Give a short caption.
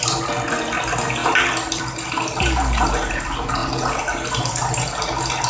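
Tap water pouring in a steady stream from a faucet-mounted water filter into a bucket, splashing on the shallow water at its bottom.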